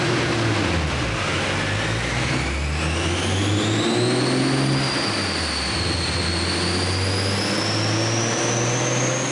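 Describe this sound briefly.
Nissan Skyline R32 GT-R's RB26DETT straight-six, converted to a big single BorgWarner turbo, running under load on a dyno during tuning. Its note is held at a series of steady engine speeds that step up and down.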